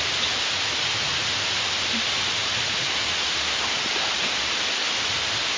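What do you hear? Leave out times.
Steady wind noise: an even rushing hiss with a low rumble underneath, no gusts or breaks.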